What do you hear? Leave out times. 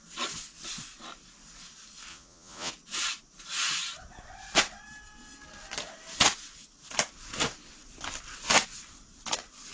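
Domestic fowl clucking and calling now and then, over frequent sharp knocks and taps.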